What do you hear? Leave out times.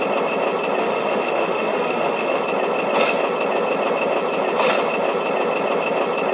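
ESU DCC sound decoder playing a Southern slam-door electric multiple unit's standing sounds through the model's small speaker.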